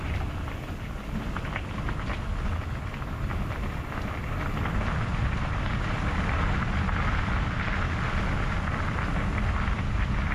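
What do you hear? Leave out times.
Wind buffeting the microphone of a camera on a moving bicycle, a steady low rumble mixed with the hiss of tyres rolling on the trail.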